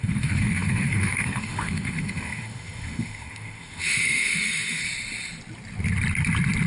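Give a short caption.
A scuba diver breathing through a regulator, heard underwater.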